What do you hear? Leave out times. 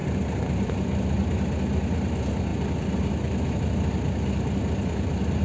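Diesel engine of a Mercedes-Benz O305 city bus idling steadily, heard from inside the passenger cabin.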